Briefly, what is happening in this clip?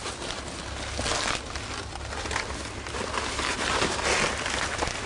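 Dry corn stalks and leaves rustling and crackling, with clusters of sharp snaps, as corn is picked by hand among the stalks.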